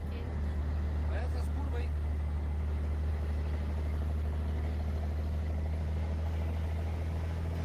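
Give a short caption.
Scania 113H truck's inline-six diesel engine running under load, heard from inside the cab as a loud, steady low drone.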